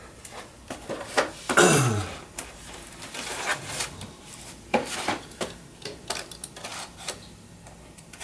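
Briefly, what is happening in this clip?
A cardboard mailing box being opened by hand: scattered tearing and scraping of tape and cardboard.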